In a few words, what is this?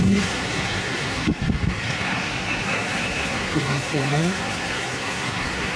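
outdoor ambience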